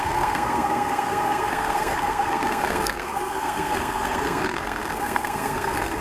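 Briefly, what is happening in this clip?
Traxxas Slash Ultimate RC car's brushless electric motor and drivetrain whining steadily as it drives, the pitch bending up and down a little with throttle, over a rough running noise.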